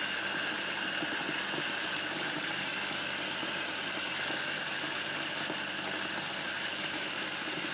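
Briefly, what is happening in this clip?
Homemade mini corn sheller.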